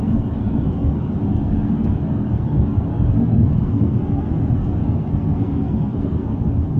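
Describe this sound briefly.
Car cabin road noise at dual-carriageway speed: a steady low rumble of tyres and engine.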